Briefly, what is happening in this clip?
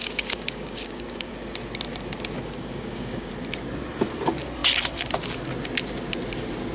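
Car engine and road noise heard from inside the moving car's cabin.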